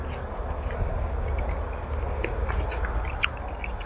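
A man biting into a fresh, juicy lychee and chewing it, with scattered small wet clicks of the mouth over a low steady rumble.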